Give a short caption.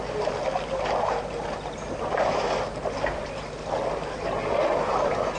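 Water sloshing and splashing softly in irregular surges as elephants and a calf drink with their trunks at the edge of a waterhole.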